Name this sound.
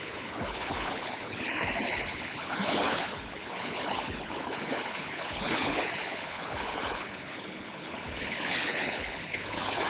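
waves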